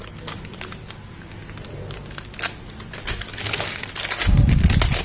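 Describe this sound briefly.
Clear plastic packaging crinkling and rustling as it is handled, with many small crackles.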